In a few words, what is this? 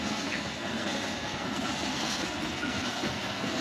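freight train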